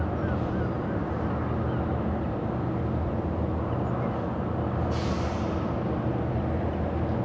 Soundscapes > Urban
St Nazaire-Industrial Bulk Port nice bips faraway
industrie, harbour, Saint-Nazaire, crane, field-recording, port, bulk, boat, work, dock, ambiance, engine, unload, docks, industrial, bip, seagulls, ship